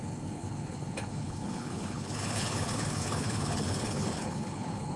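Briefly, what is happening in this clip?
Vending machine's robotic delivery lift at work: a short motor whine and sharp mechanical clicks as it moves.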